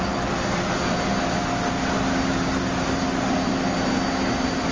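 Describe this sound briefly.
Thermwood CNC router's spindle running at steady speed with a constant hum and a high whine over a loud, even rushing noise.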